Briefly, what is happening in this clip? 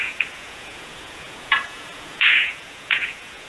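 Snooker balls clicking sharply against one another and off the cushions during a shot, about eight separate clacks spread irregularly, each with a short ring.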